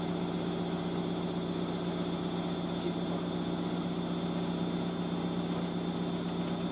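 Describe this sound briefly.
Hoover A3060 front-loading washing machine's motor and drum spinning at a steady speed.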